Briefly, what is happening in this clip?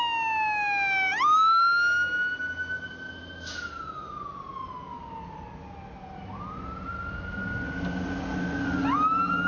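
Fire truck sirens wailing as the trucks pull out.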